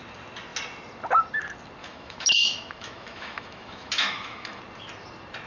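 An Amazon parrot gives a few short, sharp calls: a small rising squeak a little over a second in, the loudest call about two and a half seconds in, and another about four seconds in. Faint clicks come in between.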